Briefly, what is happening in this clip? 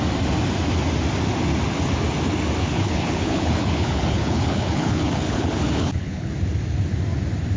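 White-water rapids of a small forest river rushing steadily.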